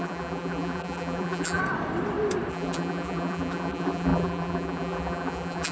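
A few sharp clicks of a cigarette lighter being worked, the loudest about one and a half seconds in and again near the end, with a soft low thump midway, over steady street background noise.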